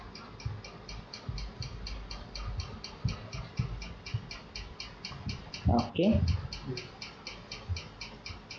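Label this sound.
ticking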